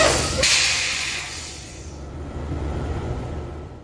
Sound effects > Vehicles
AIRBrst-Samsung Galaxy Smartphone, CU Truck, Air Brakes, Released Nicholas Judy TDC
Truck air brakes released.
Phone-recording, brakes, release, truck, air